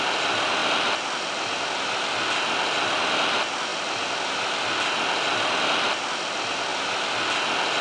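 Steady rushing in-flight noise of an Airbus A330 on approach, airflow and engine sound, shifting slightly in level every couple of seconds.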